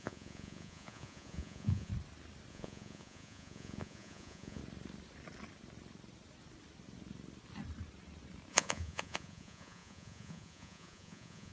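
Long-haired calico cat purring right at the microphone, with a few low bumps and a quick cluster of sharp clicks a little past two-thirds of the way through.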